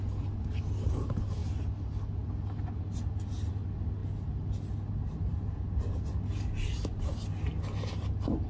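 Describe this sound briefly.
Hands handling a Xerjoff perfume presentation box, with faint rubbing and scraping of the covered board and small ticks.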